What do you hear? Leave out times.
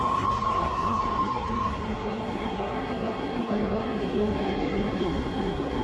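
Los Angeles Metro B Line subway train running through the underground station.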